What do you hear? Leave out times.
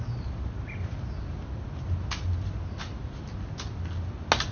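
Hand hoe chopping into wet soil: irregular short thuds and scrapes of the blade.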